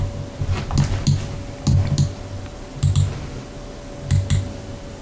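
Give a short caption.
Computer mouse button clicks, about a dozen at uneven intervals, often in quick pairs, as points are placed for 3-point arcs in CAD software.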